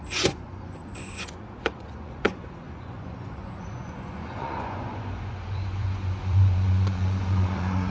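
A cordless drill driving a screw gives a couple of short whirring bursts near the start, followed by two sharp clicks. Then a car on the road draws near, its engine hum building over the second half and loudest about six and a half seconds in.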